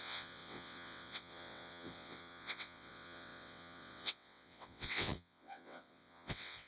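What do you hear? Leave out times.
Handling noise of a phone being moved about.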